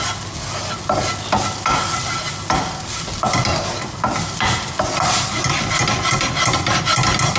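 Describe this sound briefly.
Wooden spoon stirring and scraping grated coconut and rice being roasted in a frying pan, with frequent irregular knocks of the spoon against the pan over a faint sizzle.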